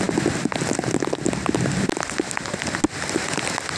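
Heavy rain falling, with many sharp, irregular ticks of large drops striking, two of them louder: one near the start and one about three seconds in.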